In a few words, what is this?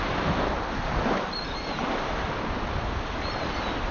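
waves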